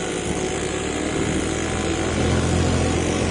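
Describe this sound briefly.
Small motorcycle engine running steadily under way, heard from the rider's seat with wind rush over it.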